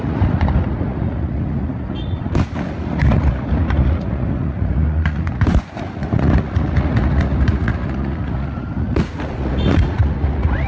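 Fireworks going off: a handful of sharp bangs a second or more apart over a steady outdoor hubbub. Near the end a whistle rises and holds.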